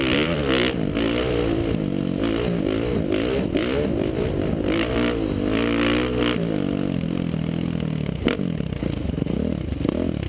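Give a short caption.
2012 KTM 450 SX-F single-cylinder four-stroke motocross engine revving up and down continuously under hard riding, heard from a helmet camera with rushing wind and scattered knocks and clatter from the rough track.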